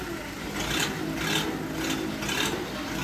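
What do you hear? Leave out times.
Large forklift's engine revving up and down over and over as the machine is worked and driven during a test.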